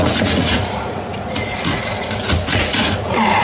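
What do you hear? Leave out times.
Kitchen knife slicing a peeled onion into rounds on a wooden cutting board: repeated short bursts of crisp cutting and crackling, with sharper taps now and then as the blade meets the board.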